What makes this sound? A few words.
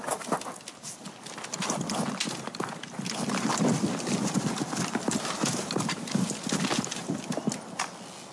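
horse hooves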